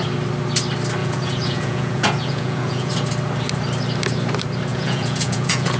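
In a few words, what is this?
microwave oven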